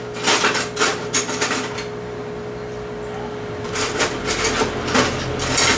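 Small kitchen utensil clicking and scraping against plates in a run of light, irregular knocks, pausing briefly midway, with a faint steady hum underneath.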